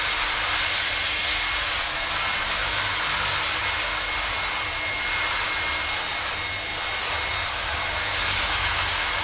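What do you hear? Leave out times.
NLG Eco15 wet/dry vacuum cleaner running steadily with a thin high whine, its hose sucking up coarse sawdust from a workbench.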